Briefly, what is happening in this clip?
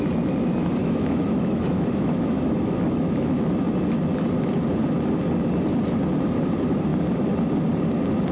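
Airbus A320 jet engines at high power, heard from the cabin over the wing.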